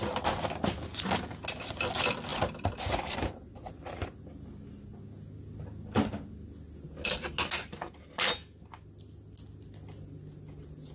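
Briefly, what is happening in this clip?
Thin clear plastic bags crinkling and rustling in the hands, with irregular small clicks and taps of hard plastic action-figure parts.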